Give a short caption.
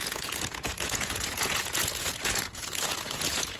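Clear plastic packaging bag crinkling and rustling as hands handle and unwrap it. A few short rustles come first.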